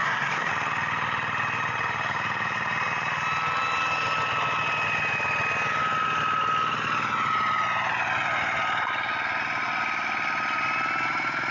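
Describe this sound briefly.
Walking hand tractor's single-cylinder diesel engine running steadily while pulling a plough through field soil.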